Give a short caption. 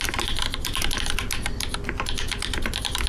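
Steady fast typing on a custom mechanical keyboard with lubed Creampaca linear switches, a polycarbonate plate and GMK keycaps: a dense stream of keystroke clacks.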